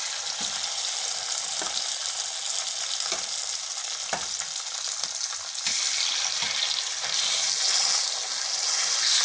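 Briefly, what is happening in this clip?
Masala-coated needlefish frying in hot oil in a pan: a steady sizzle that starts abruptly as the fish go in, with scattered pops and spatters.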